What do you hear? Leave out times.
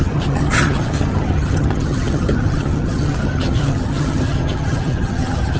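City street traffic ambience: a steady low rumble of cars running along the road.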